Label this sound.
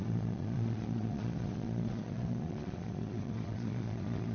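mechanical hum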